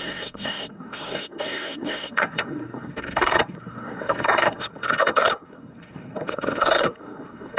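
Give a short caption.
Milwaukee M12 Fuel cordless drill running into plywood.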